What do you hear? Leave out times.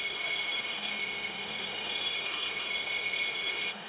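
Die grinder spinning a long-shank carbide burr inside an aluminium RB26 cylinder head port, porting the metal: a steady high-pitched whine with a few brief dips.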